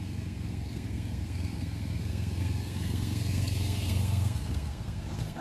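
A police escort motorcycle and a car drive up slowly with their engines running, the sound swelling to its loudest about three and a half seconds in and then fading.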